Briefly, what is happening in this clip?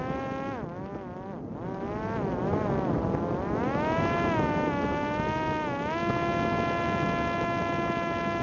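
Parrot Disco fixed-wing drone's electric motor and propeller whining.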